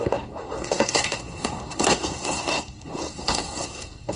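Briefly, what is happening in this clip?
Plastic wrapping on a trading card box crinkling and tearing as it is pulled off by hand.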